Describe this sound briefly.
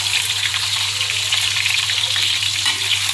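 Meatballs sizzling as they fry in oil in a steel wok, with a metal spatula clinking against the wok a few times.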